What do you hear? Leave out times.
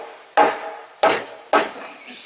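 Wood being struck with a hand tool.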